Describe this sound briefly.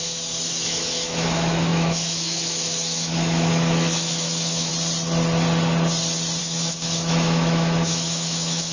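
Automatic facial-tissue packing machinery running with a steady hum.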